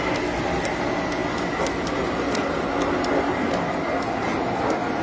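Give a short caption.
Tinplate electric model train running on three-rail metal track: a steady rumble and rattle of metal wheels on the rails, with a faint steady high tone and small clicks over it.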